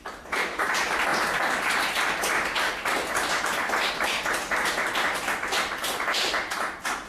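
Audience applauding, starting just under half a second in and dying away shortly before the end.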